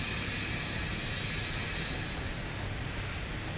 amsterdam, neveritaweg: former ndsm shipyard - the city, the country & me: grinding machine and magpies (?)
former ndsm shipyard, someone busy with a grinder, magpies (?) on the rattling glass roof
the city, the county & me: june 18, 2014
Amsterdam, The Netherlands